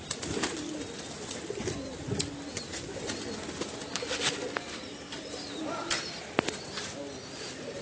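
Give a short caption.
Domestic pigeons cooing, low calls repeating one after another, with a few sharp clicks in between.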